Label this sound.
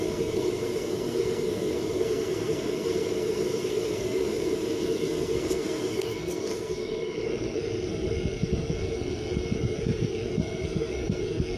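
projector fan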